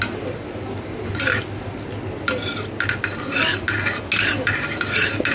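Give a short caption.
Steel spoon stirring jaggery water in a stainless steel bowl, the spoon scraping and clinking against the bowl's sides.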